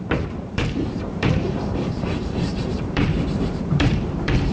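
Chalk writing on a blackboard: about six sharp taps, irregularly spaced, as the chalk strikes the board, with faint scraping between strokes.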